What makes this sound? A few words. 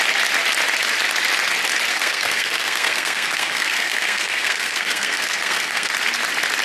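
audience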